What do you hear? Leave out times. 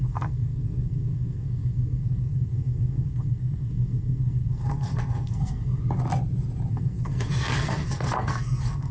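Paper rustling and light handling clicks as a hardcover picture book is held up and a page is turned.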